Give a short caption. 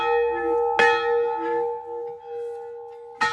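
Large brass temple bell rung by its clapper rope.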